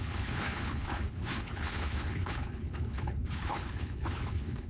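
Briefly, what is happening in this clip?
Plastic shopping bag crinkling and rustling as items are dug out of it, in irregular bursts.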